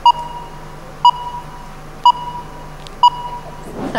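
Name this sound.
countdown timer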